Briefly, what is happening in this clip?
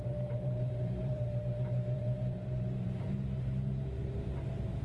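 Mining haul truck's diesel engine running steadily under way, heard from inside the cab, a deep continuous drone.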